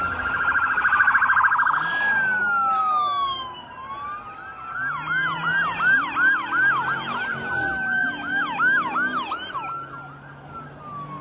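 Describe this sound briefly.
Several police car sirens passing one after another and overlapping.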